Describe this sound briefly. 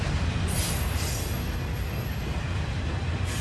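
Intermodal freight train's cars rolling slowly past.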